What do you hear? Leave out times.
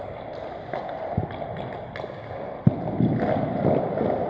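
Ice hockey skates scraping and carving on the rink.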